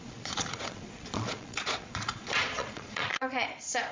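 A metal spoon and hands working sticky clear slime in a plastic bowl: irregular sharp clicks and short scrapes, with a voice coming in near the end.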